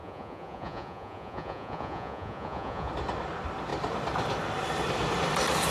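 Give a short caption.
Five-car JR Shikoku Shiokaze limited express electric train passing, its wheels clicking over the rail joints.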